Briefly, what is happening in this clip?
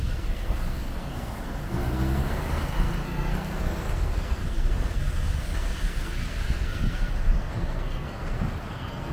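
Low, steady engine and road rumble of a taxi driving through city traffic, with a few short pitched sounds from the traffic around it.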